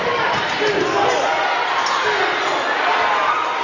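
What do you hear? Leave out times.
Basketball dribbled on a hardwood gym floor during live play, under continuous overlapping crowd chatter that fills a large gymnasium.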